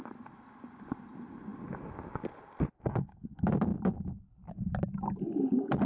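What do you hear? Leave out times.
Handling noise from a phone camera being moved about and fumbled: irregular low rumbling with scrapes, clicks and knocks as its microphone is rubbed and covered.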